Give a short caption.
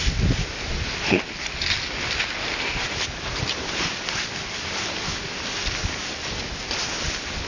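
A Staffordshire bull terrier sniffing and snuffling with her nose to the ground, over a run of short rustles.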